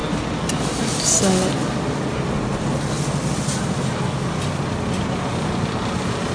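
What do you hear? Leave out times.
Steady low hum of a grocery store's background noise, with faint voices in short snatches.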